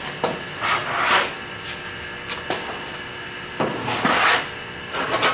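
Several short, rough scraping strokes and a couple of light clicks of metal being worked by hand at a bench vise, over a steady hum.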